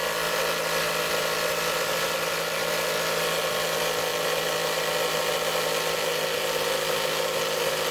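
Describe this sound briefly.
DM 1 model twin-cylinder steam engine running fast and turning a small dynamo through its flywheel, a steady mechanical whir.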